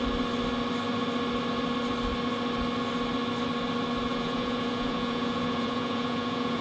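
Steady hum of a running metal lathe, with a few constant tones and no change in pitch or level.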